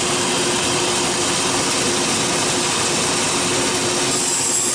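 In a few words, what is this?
bandsaw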